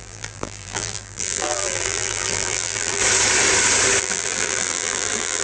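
Ginger, garlic and green chilli paste dropped into hot oil and browned onions in a pressure cooker: after a few light clicks, a sudden loud sizzle starts about one and a half seconds in and carries on steadily while it is stirred with a spoon.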